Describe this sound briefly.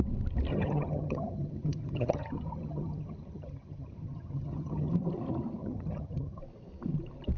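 Scuba regulator exhaust underwater.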